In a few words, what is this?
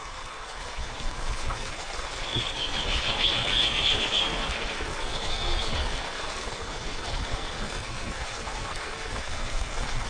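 stream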